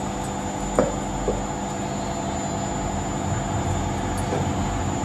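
Potted orchids being handled: two light knocks about a second in, half a second apart, as a plastic pot meets its ceramic cachepot, over a steady hum.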